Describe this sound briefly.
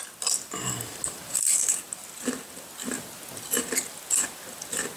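People biting and chewing food close to the microphone: a steady run of small mouth clicks and smacks, with a few louder bites standing out.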